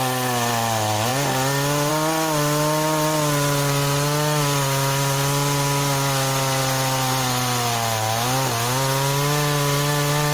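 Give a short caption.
Oleo-Mac GSH 510 two-stroke chainsaw at full throttle, cutting down through a large log.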